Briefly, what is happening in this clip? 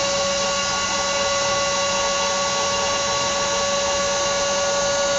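Rotary tool mounted as the spindle of a homemade CNC router, spinning at high speed and cutting a line into a clamped red plastic sheet: a steady high-pitched whine that holds its pitch throughout.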